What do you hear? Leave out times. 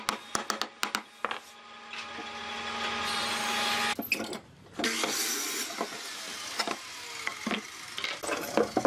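Woodworking power tool running on wood, with a steady motor whine under the noise of the work.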